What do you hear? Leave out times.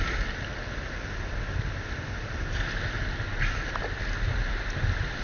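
Whitewater rapids rushing steadily around a kayak, with a low rumble underneath and a few faint splashing ticks.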